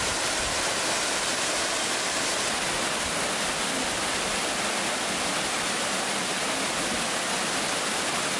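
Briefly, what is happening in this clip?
Waterfall rushing: a steady, even noise of falling water.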